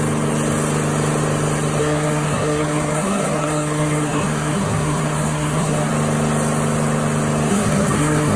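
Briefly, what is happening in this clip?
Intimidator stump grinder's engine running steadily under load while its cutter wheel grinds into a tree stump, a constant engine drone with a rough grinding noise over it.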